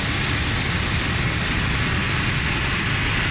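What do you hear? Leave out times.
Waterfall spilling over a concrete dam wall into a pool.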